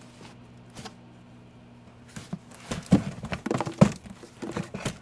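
Someone rummaging through a cupboard stocked with stacks of plastic cups and packages. About two seconds in, irregular knocking, clattering and crinkling begins as things are handled and moved.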